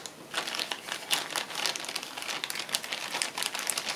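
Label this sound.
paper rustling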